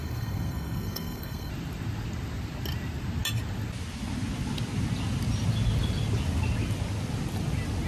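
Light clicks of tableware over a steady low background hum, with one sharp clink about three seconds in, the loudest sound.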